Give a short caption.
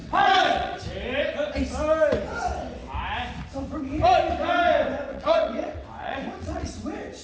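Voices in a large, echoing hall throughout, mixed with occasional sharp thuds of kicks landing on sparring chest protectors.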